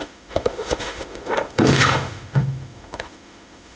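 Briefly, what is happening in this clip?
Objects being set down and handled on a workbench: several separate thunks with rustling in between.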